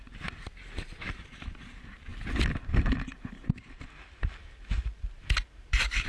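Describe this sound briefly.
Handling noise from a small action camera being moved by hand.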